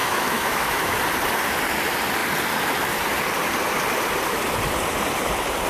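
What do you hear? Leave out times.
Mountain creek running over rocks and small cascades.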